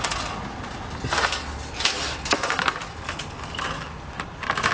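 A metal wire cooling rack and an aluminium sheet pan being handled on a table: a few short scrapes and clatters of metal.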